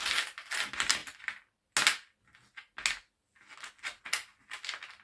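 Small metal divination charms clinking against each other and scraping on a tray as fingers spread and turn them over, in many irregular clicks.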